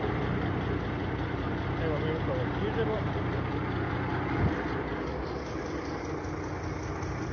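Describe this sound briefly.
A tractor engine runs steadily while driving along a road, heard from on board.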